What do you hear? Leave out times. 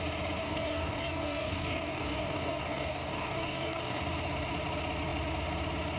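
Homemade outboard motor, a 6 hp four-stroke petrol engine driving through a three-wheeler motorcycle gearbox, running steadily under load while the boat is underway.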